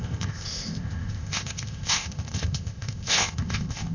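Trading-card pack wrapper being torn open and crinkled by gloved hands, in three short rips about a second and a half, two seconds and three and a quarter seconds in, over a steady low hum.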